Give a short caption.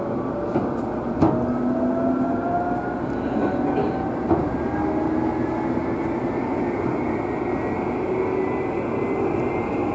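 Seibu New 2000 series electric train pulling away, heard from inside the car.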